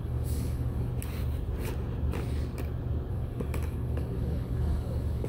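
Scattered soft clicks and rustles of plastic as gloved hands handle a Foley catheter and its plastic tray, over a steady low hum.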